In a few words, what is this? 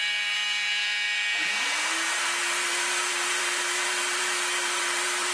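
milling machine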